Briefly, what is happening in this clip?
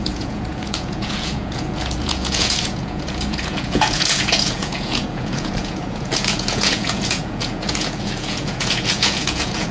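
Irregular crinkling, crackling and clicking of handling noise as beaded jewellery and its plastic packaging are moved about.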